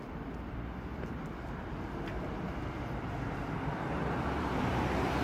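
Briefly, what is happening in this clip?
Jet airliner passing overhead.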